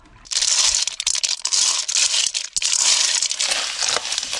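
River snails in their shells frying in a metal wok, a dense crackling sizzle full of sharp pops that starts suddenly about half a second in, with the ladle stirring and knocking the shells.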